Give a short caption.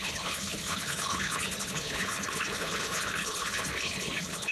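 A tap running steadily into a sink, with scattered splashes, as the face and razor are rinsed after a shave.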